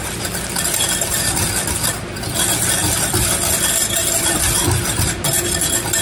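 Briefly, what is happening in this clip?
Wire whisk beating batter in a glass mixing bowl, the wires scraping and clicking against the glass.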